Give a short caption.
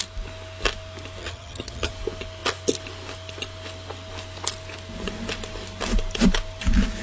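Mouthfuls of matcha-powdered shaved ice being crunched and chewed close to the microphone, with many sharp crackling crunches, and a metal spoon digging into the ice. A faint steady hum runs underneath.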